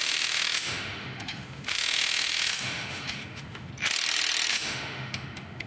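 Cordless power driver with a long socket extension running the bolts that fasten a YaMZ-238 flywheel to its crankshaft. It runs in bursts of about a second, three times, and a fourth burst starts at the very end.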